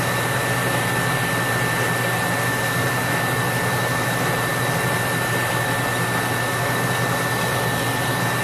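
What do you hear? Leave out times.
Handheld gas torch burning with a steady hiss, with a faint steady high tone running through it, as it heats a brass radiator tank and bracket for soldering.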